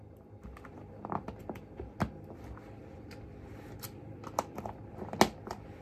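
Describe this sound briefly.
Paper rustling and crinkling, with light taps and clicks as tongs, cups and pulp food containers are handled on a table.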